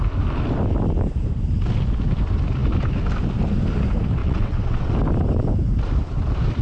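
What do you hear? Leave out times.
Wind buffeting the microphone of a mountain bike's action camera over the rumble of tyres rolling on a dirt and gravel trail, with frequent knocks and rattles from the bike over rough ground.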